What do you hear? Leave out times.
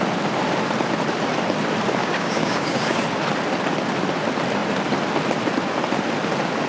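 Steady spring rain falling on the fabric of a camping shelter, an even, unbroken patter.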